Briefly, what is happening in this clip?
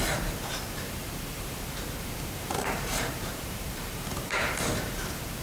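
Kitchen knife cutting through peeled fresh ginger and knocking on a wooden cutting board.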